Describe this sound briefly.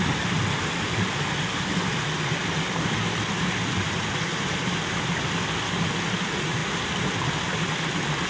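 Steady, unbroken rushing of water, with no distinct events over it.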